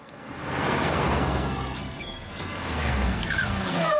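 Cars driving up and pulling in: a steady rush of engine and tyre noise that swells in at the start, with a thin high squeal through the middle.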